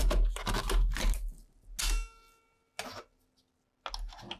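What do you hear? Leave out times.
Irregular clattering knocks and scraping of metal against hard plastic as a tape recorder's metal chassis is seated in its plastic case.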